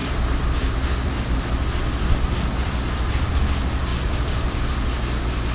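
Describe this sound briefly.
Pencil scratching on paper in short shading strokes, faint and irregular, with a steady low hum beneath.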